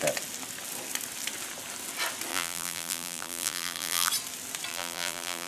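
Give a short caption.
Eggs, potato slices and onions sizzling steadily on a hot steel Blackstone flat-top griddle. A metal spatula scrapes and clicks across the griddle surface several times as fried eggs are lifted off onto a plate.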